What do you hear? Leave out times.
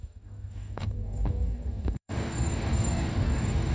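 Low hum inside a moving lift with a couple of light clicks.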